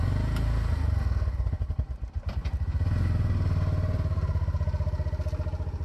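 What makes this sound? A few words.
auto-rickshaw engine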